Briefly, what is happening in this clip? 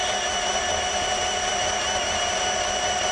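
DeWalt 20V Max DCS374 cordless deep cut band saw cutting through quarter-inch steel angle iron: a steady motor whine with the blade grinding through the steel.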